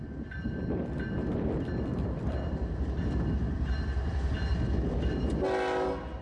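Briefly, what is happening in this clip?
Kansas City Southern GE ES44AC diesel locomotives leading a grain train: a steady low engine rumble that builds as the train approaches.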